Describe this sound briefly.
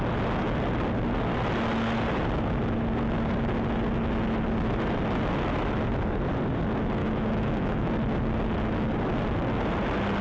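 Air Tractor's engine and propeller running steadily in flight, heard from a camera on the wing: a loud, constant drone with a hum that shifts slightly in pitch as the throttle changes, mixed with rushing air.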